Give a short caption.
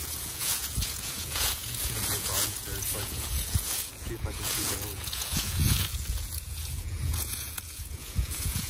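Footsteps through dry grass and brush, with irregular crunching and swishing of stems and clothing as people walk.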